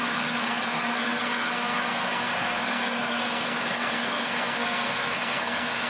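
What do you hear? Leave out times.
Claas Jaguar 970 self-propelled forage harvester chopping maize and blowing it into a trailer driven alongside: a loud, steady mechanical drone with a held whine.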